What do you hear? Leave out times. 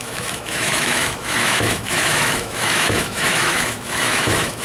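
HO-scale boxcar pushed back and forth by hand along the rails.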